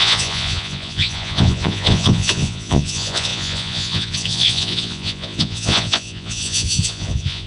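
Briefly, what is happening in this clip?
Water splashing as a hooked redfish is netted at the side of the boat.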